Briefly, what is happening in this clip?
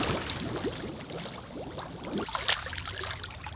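Swimming-pool water splashing and sloshing as swimmers move through it close to the waterline.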